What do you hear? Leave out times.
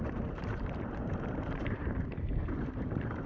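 Wind rushing over the microphone of a handlebar-mounted action camera as a mountain bike rides down a wet gravel forest trail, with the tyres rumbling over the loose surface. Now and then a sharp rattle or clack comes from the bike hitting stones and roots.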